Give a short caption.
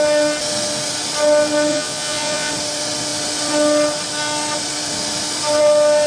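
CNC router spindle milling a carved pattern into a wooden door panel. It is a steady whine that drops in and out irregularly as the bit loads and unloads, over the hiss of the cutter chipping wood.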